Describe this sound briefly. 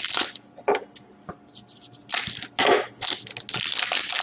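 Foil wrapper of an Upper Deck Artifacts hockey card pack crinkling and tearing as it is opened by hand, in several bursts.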